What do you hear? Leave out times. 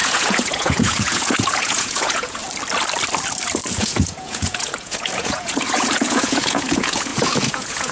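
Water splashing and dripping from a wet cast net as it is hauled into a wooden boat, with irregular knocks of the net and fish against the boat's planks.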